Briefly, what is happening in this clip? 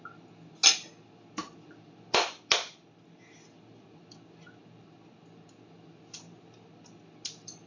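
Sharp clicks and knocks from a jar lid and a fork being handled while a new jar of sauce is opened.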